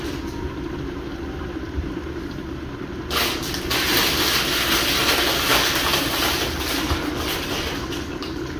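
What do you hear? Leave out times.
Pot of curry chicken simmering under a glass lid.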